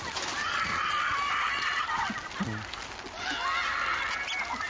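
Children shrieking at play, two long high-pitched screams a little over a second apart.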